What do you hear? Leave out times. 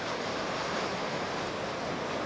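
Ocean surf breaking and washing over a rocky shore: a steady, even rush of water.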